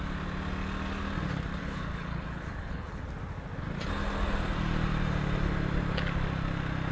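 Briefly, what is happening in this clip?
Vitacci XMT 250 motorcycle engine pulling away and accelerating, with wind and road noise.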